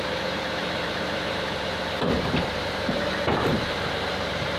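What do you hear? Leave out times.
A John Deere loader's diesel engine running steadily, with four sharp metal clanks and knocks spread through it.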